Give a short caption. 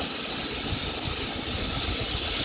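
Outdoor ambience.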